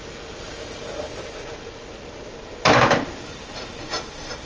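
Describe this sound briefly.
A plastic spatula scraping and stirring scrambled eggs in a non-stick frying pan.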